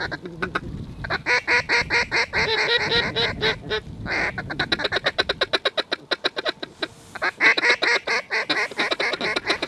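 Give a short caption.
Duck calls blown in quick quacks and rapid feeding chatter, in runs broken by short pauses, calling to a flock of ducks circling overhead.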